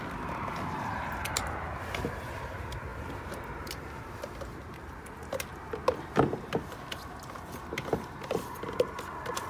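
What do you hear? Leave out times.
Spoon clicking and scraping against a plastic yogurt tub as yogurt is dolloped onto food in aluminium pots.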